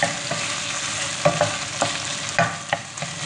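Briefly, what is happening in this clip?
Diced beef, onions and tomato and pepper paste sizzling as they fry in a stainless steel pot, stirred with a wooden spoon that scrapes and knocks against the pan now and then.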